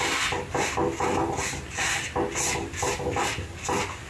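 Gloved hand scrubbing a stripped wooden tabletop with a pad wet with mineral spirits, cleaning off paint-stripper residue. It comes as faint, quick back-and-forth rubbing strokes, about two or three a second.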